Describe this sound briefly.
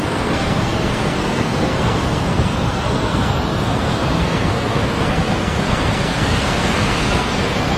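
Rushing water of a waterfall-fed stream running high: a loud, steady, unbroken rush.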